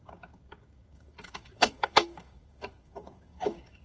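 Small metal clicks and clatter of needle-nose pliers working wires and connectors off a circuit board, with two sharp snaps about two seconds in.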